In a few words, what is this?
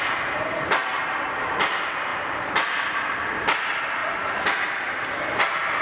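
impacts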